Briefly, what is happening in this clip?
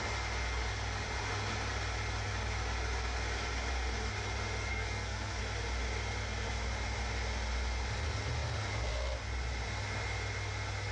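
Electric hand mixer running with its beaters in a plastic measuring jug, whisking an egg mixture.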